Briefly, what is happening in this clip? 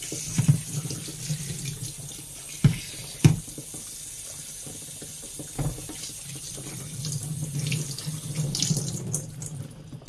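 Cold tap water running over blanched broccoli in a plastic colander and splashing into a stainless steel kitchen sink, with a few sharp knocks along the way.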